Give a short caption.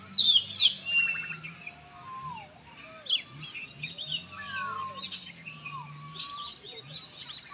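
Several birds chirping and calling at once, a busy mix of short chirps and sweeping whistled notes.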